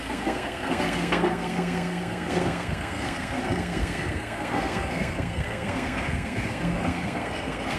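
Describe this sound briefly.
Firewood processing machinery running: a rotating drum firewood tumbler churning split logs, with wood knocking and clattering continuously as pieces tumble and drop out onto the pile.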